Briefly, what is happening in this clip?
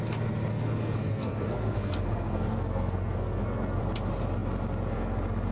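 John Deere 8225R tractor's diesel engine running steadily under load while towing a trailer, its low drone shifting in pitch a few times. A few sharp clanks come in along the way.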